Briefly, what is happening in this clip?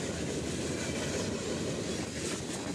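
Freight train rolling past at close range: a steady, loud rumble of freight cars on the rails, with the wheels clacking now and then.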